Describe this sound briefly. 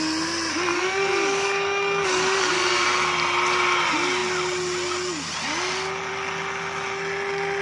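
Electric motors of a Huina radio-controlled toy excavator whining as it works its arm and bucket in mud.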